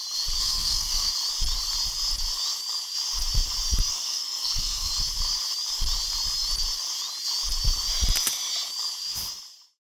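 High-speed dental drill whining steadily with a slight waver in pitch over a hiss of water spray, as it cuts into a decayed tooth. About seven deep rumbling pulses, each under a second, come roughly once a second and are the loudest part.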